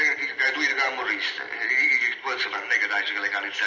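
Speech only: people talking in Italian in an old, thin-sounding recording.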